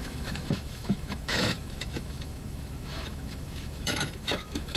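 Concrete roof tiles knocking and scraping against each other as pieces are set in place by hand: a few sharp knocks early, a short scrape, then a cluster of clicks and scrapes near the end.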